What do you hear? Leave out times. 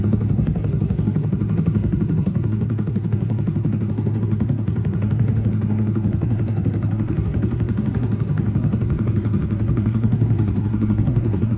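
2014 Yamaha YZF-R125's single-cylinder four-stroke engine idling steadily through an aftermarket Lextek exhaust, running evenly with no knocks or bangs.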